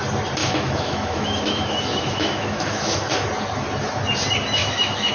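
Chalk writing on a chalkboard: a few sharp taps and short scratches of chalk against the board, faint, about a second or two apart.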